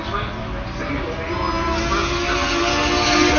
Silverstone Circuit, Towcester, UK - british motorcycle grand prix 2019 ... moto two ... fp1 ...
british motorcycle grand prix 2019 ... moto two ... free practice one ... some commentary ... lavalier mics clipped to bag ... background noise ... disco in the entertainment zone ...